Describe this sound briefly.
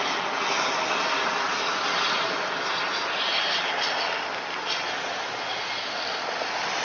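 Military transport helicopter hovering and moving low: a steady rotor and turbine noise, with road traffic passing early on.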